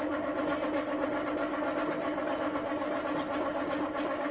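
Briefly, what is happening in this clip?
Electric hoist motor running with a steady, even hum as it lifts a snowbike of about 130 kg on a crane scale.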